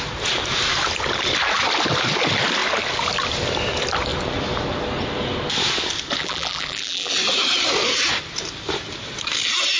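Water splashing and trickling, with wet mesh fabric of a carp retaining sack rustling and scraping as it is handled.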